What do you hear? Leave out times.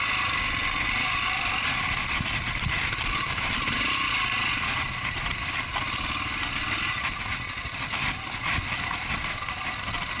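Off-road motorcycle engine running under load on a rocky singletrack climb.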